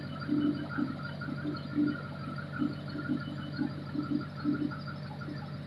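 An engine running at idle: a steady low hum, with irregular short low pulses over it.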